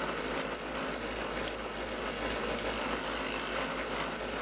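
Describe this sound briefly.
Power tools running steadily while working aluminium plate: a drill press spinning a wheel and a Dremel saw cutting the sheet.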